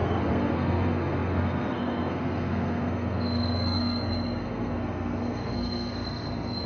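New Jersey Transit commuter train rolling slowly into its final station, its running noise gradually fading, with a thin high squeal setting in about three and a half seconds in.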